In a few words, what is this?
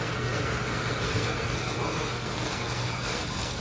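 machine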